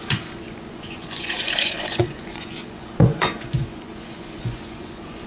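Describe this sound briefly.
Mango-pineapple punch poured from a glass measuring jug into a plastic blender cup of cubed mango.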